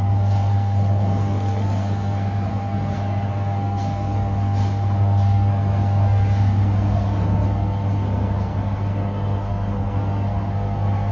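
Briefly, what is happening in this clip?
Bakery machinery running with a steady low mechanical hum and a few faint clicks and knocks.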